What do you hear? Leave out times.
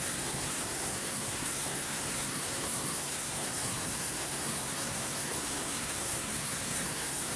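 Waterfall: a steady rush of falling water with a strong hiss, unchanging throughout.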